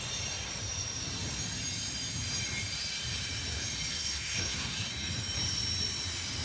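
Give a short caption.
CSX Q125 double-stack intermodal freight train rolling past, its cars giving a steady loud rumble on the rails. High-pitched squealing from the wheels comes and goes over it throughout.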